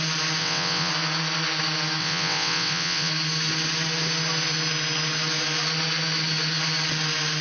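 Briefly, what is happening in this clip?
iDEA FLY IFLY-4S drone's electric motors and propellers running steadily in hover, a constant low-pitched whine.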